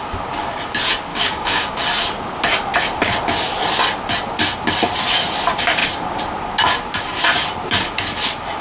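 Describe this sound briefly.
A stiff brush sweeping casting sand off the surface of a freshly cast aluminum table top, in repeated scratchy strokes.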